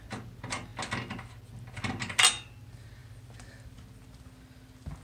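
Clicks and knocks from a manual treadmill's steel frame and pull-pin incline knob being handled and moved, with the sharpest knock about two and a half seconds in, then a quieter stretch.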